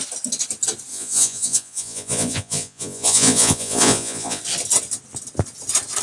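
Light metallic clicking and rattling of a galvanised weld-mesh cage trap as its wire trigger and door are handled and bent with pliers, with one sharper click a little under four seconds in.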